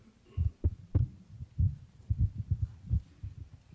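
Microphone handling noise: irregular low thumps, with two sharp knocks about a second in, as a close microphone is carried and handled by someone walking away.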